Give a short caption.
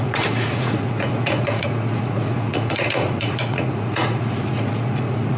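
Irregular metallic clinks and knocks of hand tools against engine parts in a car's engine bay.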